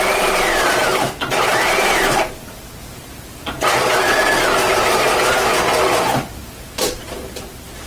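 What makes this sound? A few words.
sewing machine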